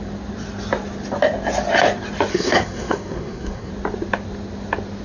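Cardboard product box handled and turned over in gloved hands: a short run of soft taps, rubs and scrapes, the loudest about two seconds in, then a few lighter ticks.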